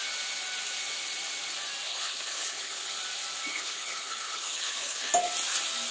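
Cauliflower and potato sabzi sizzling in a steel kadai on a gas stove, a steady hiss, with a metal spatula clanking sharply against the pan once about five seconds in.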